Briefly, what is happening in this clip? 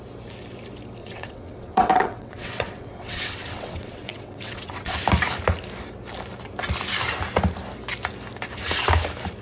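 Spatula stirring a thick, wet conch-fritter batter in a plastic bowl: irregular squelching and scraping strokes, with a few sharper knocks.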